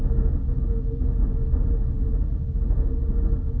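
Classroom room tone: a steady low rumble with a faint steady hum.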